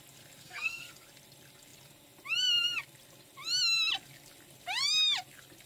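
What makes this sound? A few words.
kitten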